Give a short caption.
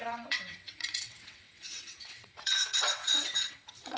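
Sharp metallic clinks and clunks as a butane gas canister is fitted into a portable gas stove's canister compartment and the compartment lid is shut, mixed with a spoon clinking in a bowl. The clinks come in spells.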